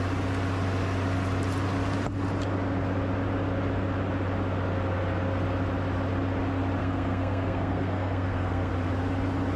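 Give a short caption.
Engine of a 1998 Bombardier BR-160 snowcat running steadily as the machine pushes snow with its front blade, heard from the cab.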